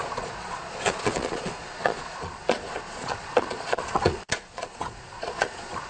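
Small open-end wrench clicking and tapping against a small fuel-tank mounting bolt and its sheet-metal bracket as the bolt is turned a little at a time, in irregular light metallic clicks.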